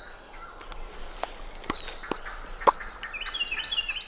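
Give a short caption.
Wild turkey gobbling repeatedly, four or five rapid rattling gobbles.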